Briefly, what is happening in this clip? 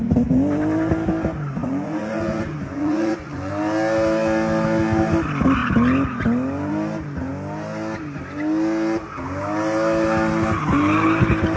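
BMW E36 M3's straight-six engine revving hard while the car drifts. The revs climb and drop over and over with the throttle.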